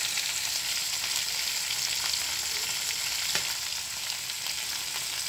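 Crabs and mayonnaise sizzling steadily in a hot pot, with a few faint ticks and pops.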